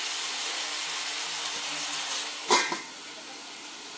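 Brinjal and potato pieces sizzling in oil in a frying pan; a steel lid is set down on the pan with a sharp clank about two and a half seconds in, and the sizzle goes on more softly under the lid.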